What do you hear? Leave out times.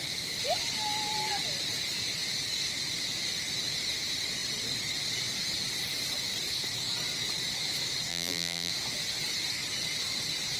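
Steady, high-pitched insect chorus droning without a break.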